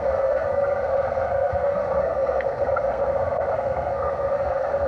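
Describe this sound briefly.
Steady rush of flowing stream water heard underwater through a submerged camera, with a few faint ticks scattered through.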